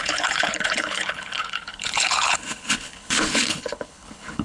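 Sparkling apple juice being poured into a glass to top up a cocktail: a liquid fill sound over the first second or so and again briefly about two seconds in, followed by a louder short noise and a couple of sharp knocks near the end.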